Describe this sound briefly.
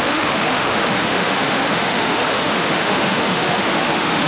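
Rain-swollen rambla torrent rushing and splashing over rocks, a steady loud roar of white water.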